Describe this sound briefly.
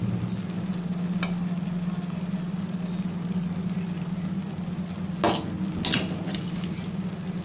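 A few sharp clicks of a cooking utensil against the pot as fish pieces are set on the rice.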